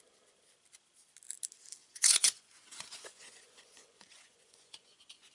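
Glossy trading cards being slid apart from a stack in the hands: faint rustles and small clicks, with one louder scrape a little over two seconds in.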